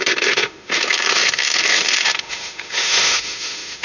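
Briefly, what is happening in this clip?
Plastic pudding-mix packets crinkling and tearing as they are opened and handled, in irregular bursts.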